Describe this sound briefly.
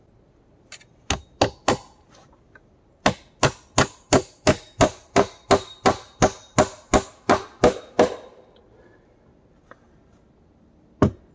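Hammer striking wood: three blows.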